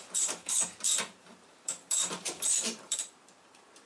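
Hand ratchet wrench clicking in a string of short strokes as a snowmobile motor mount plate nut is run down; the clicking stops about three seconds in.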